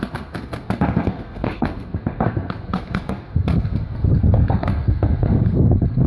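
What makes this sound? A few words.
paintball gun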